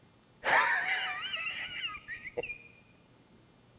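A man's high, wavering, wheezy laugh. It starts suddenly under a second in, lasts about two seconds, and has a short knock near its end.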